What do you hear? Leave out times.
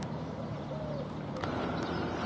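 Birds chirping and calling, including runs of a short repeated lower call, over a steady low hum of road traffic.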